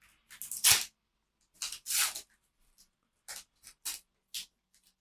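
Panini sticker packet being torn open and its stickers handled: a handful of short rustles, the loudest about a second in.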